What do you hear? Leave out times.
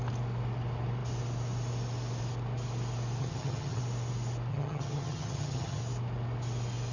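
Master airbrush spraying paint in many short hissing bursts, trigger pulled and released again and again, over a steady low motor hum.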